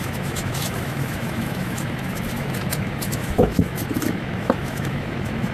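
Two sharp knocks in quick succession about three and a half seconds in, like a hard object set or tapped down on a work surface, then a single faint click a second later, over faint room tone.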